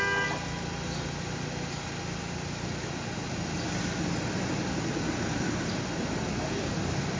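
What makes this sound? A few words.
car horn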